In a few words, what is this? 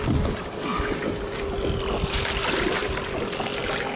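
boat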